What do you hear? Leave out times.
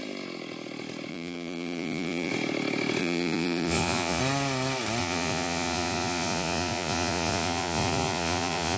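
Stihl MS 382 two-stroke chainsaw cutting through a mahogany trunk at full throttle, its pitch dipping and recovering again and again as the chain loads up in the cut.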